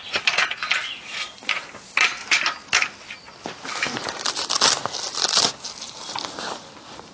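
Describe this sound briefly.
Vehicle roll-out side awning being pulled out by hand: fabric rustling and crinkling, with sharp clicks and knocks from its frame and poles.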